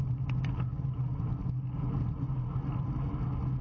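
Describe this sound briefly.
Loud, steady wind buffeting the microphone of a camera mounted on a racing bicycle, a low rumble that never lets up.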